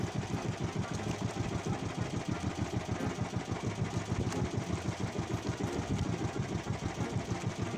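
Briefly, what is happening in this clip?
Small fishing-boat engine idling, a steady fast chugging beat that holds even throughout.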